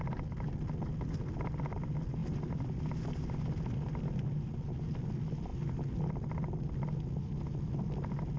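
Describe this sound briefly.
Steady, loud wind buffeting the microphone and tyre rumble on wet gravel and snow as a mountain bike descends at speed, with small knocks and rattles from the rough track.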